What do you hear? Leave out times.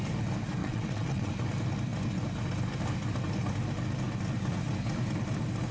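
Hot rod coupe's engine idling with a steady low rumble as the car rolls slowly on grass, no revving.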